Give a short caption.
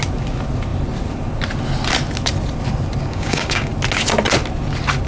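Tarot cards being shuffled and handled.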